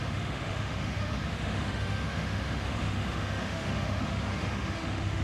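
Tractor engine running steadily as it pulls a Claas Variant 465 RC round baler through the windrows, baling hay, with a faint steady whine over the engine.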